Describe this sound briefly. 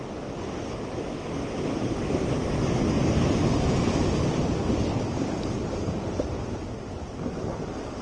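Surf breaking and washing over the rocks of a rocky shore.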